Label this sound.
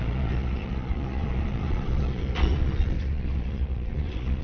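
diesel locomotive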